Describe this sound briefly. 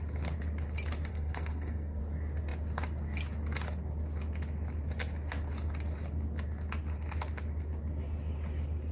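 Plastic Rubik's Cube being turned by hand: irregular clicks and clacks as its layers are twisted, over a steady low hum.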